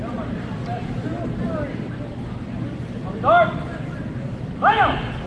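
Two loud, drawn-out shouts about a second and a half apart, over quiet talk and murmur from onlookers.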